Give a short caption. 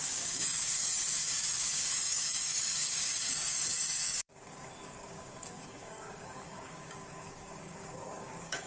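Meat curry cooking in an aluminium pot.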